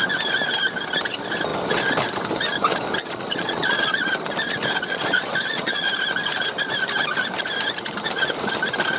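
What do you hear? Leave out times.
1/10-scale Axial SCX10 RC truck driving over dirt: its electric motor and gears give a high whine that wavers with the throttle, over a constant rattle of the chassis and gravel.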